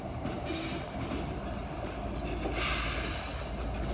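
Diesel locomotives of a CSX mixed freight train running at a distance: a steady low rumble with a short burst of hiss about three seconds in.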